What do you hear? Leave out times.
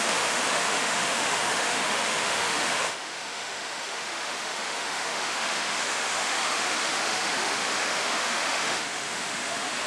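Steady roar of ocean surf breaking on the beach, in three spliced stretches.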